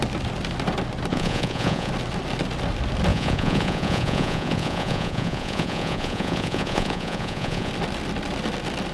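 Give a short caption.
A thunderstorm: steady rain pattering on surfaces, with low thunder, slowly fading in level.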